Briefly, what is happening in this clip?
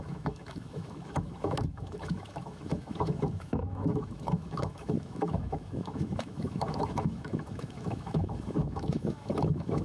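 Water splashing and slapping against the hull of a moving sit-on-top kayak, with wind buffeting the microphone in uneven gusts.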